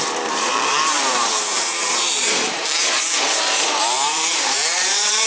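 Several 1/5-scale two-stroke petrol RC buggy engines racing, revving up and easing off so their overlapping pitches keep rising and falling.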